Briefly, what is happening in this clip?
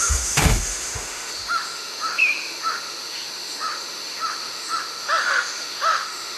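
Crows cawing again and again among other chirping birds, over a steady high hiss.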